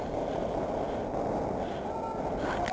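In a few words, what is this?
paintball marker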